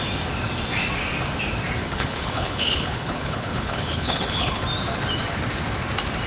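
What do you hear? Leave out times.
A steady, high-pitched chorus of insects runs throughout.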